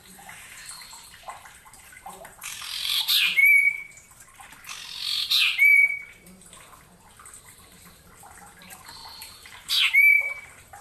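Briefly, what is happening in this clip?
Common iora (sirtu/cipoh) calling.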